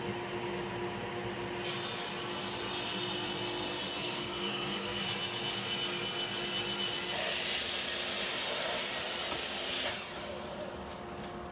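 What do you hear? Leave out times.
Table saw ripping an ash board lengthwise.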